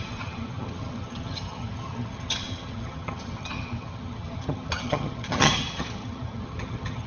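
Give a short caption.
Metal clanks and clicks from a lat pulldown machine's weight stack, in three groups.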